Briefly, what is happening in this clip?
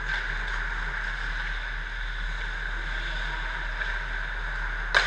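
Indoor ice rink during hockey play.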